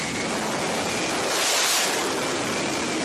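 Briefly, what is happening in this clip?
Strong wind buffeting the microphone: a steady rushing with gusts.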